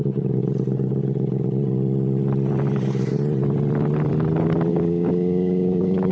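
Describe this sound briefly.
Benelli 600 motorcycle's inline-four engine running under way.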